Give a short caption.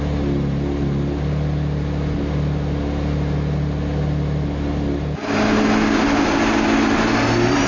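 Turbocharged BMW E36 M3 drift car engine running on a chassis dyno during tuning.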